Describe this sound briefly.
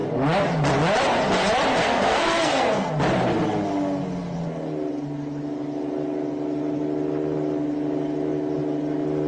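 Ferrari FXX-K Evo's V12 engine revved in a quick series of throttle blips, the pitch rising and falling several times.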